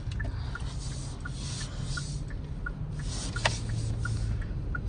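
A new Hyundai's turn-signal indicator ticking steadily, a couple of times a second, over the low rumble of the car's cabin while driving. There is a single sharper click a little past the middle.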